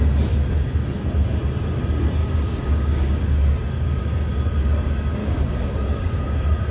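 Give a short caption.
Freight train of open coal hopper cars rolling past close by: a steady heavy low rumble of wheels on rail.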